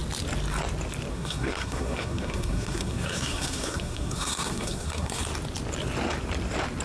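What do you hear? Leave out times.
Close-miked biting, crunching and chewing of crispy breaded fried chicken, with many sharp crunches of the coating scattered through the chewing.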